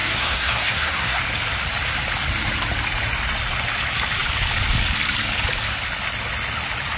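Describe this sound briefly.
Small garden-pond waterfall splashing steadily into a koi pond.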